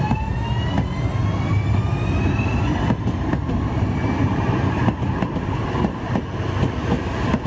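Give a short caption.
Alstom Citadis Dualis tram-train accelerating away.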